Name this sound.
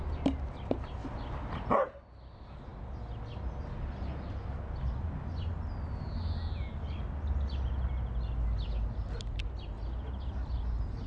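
dog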